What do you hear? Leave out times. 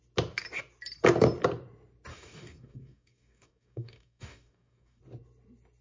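Handling noises as short wooden dowels and lengths of threaded steel rod are picked up, fitted together and set down on cardboard. Irregular thunks, knocks and scrapes come with a faint steady low hum underneath.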